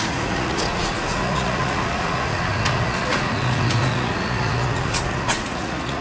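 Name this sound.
machine hum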